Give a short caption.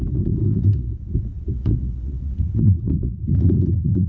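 Low, steady rumbling of wind and water against a small kayak, heard on the camera microphone.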